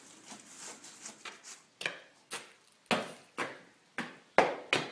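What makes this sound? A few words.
footsteps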